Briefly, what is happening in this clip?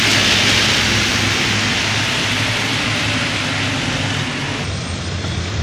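Road traffic on a steep hill road.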